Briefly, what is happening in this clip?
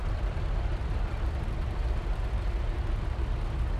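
Engines of several vintage tractors running steadily, a loud, even low rumble.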